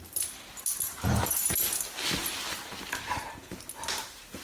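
Pit bull puppy scuffling and rustling at a floor rug with its mouth and nose, with a few short low grunts.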